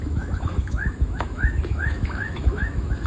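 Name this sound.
bird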